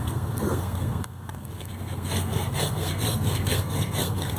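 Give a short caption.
Agawa Canyon Boreal 21 folding bow saw cutting through a fallen tree trunk, with steady back-and-forth strokes of the blade through wood.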